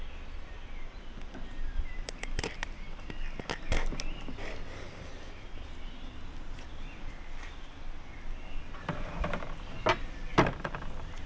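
Outdoor background with a steady low rumble and faint bird chirps, broken by a few sharp clicks and knocks as raw quail are handled and pushed onto metal skewers: a cluster about two to four seconds in, and two more near the end.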